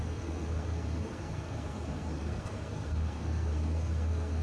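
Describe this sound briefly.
A Ford 3.5 EcoBoost twin-turbo V6, heard from inside the cabin, runs at a raised speed of about 2,000 to 3,000 rpm after a coolant refill, with a steady low drone.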